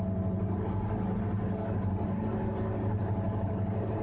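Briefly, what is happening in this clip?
Cessna 172's piston engine and propeller droning steadily, heard inside the cabin on approach, with little change in pitch.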